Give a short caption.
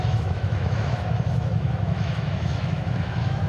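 Boeing CH-47J Chinook tandem-rotor helicopter flying past: its twin rotors make a loud, rapid low thudding, with a steady whine from its twin turbine engines above it.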